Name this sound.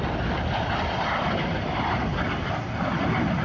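jet aircraft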